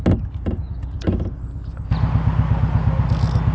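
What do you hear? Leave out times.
A few short knocks and clicks.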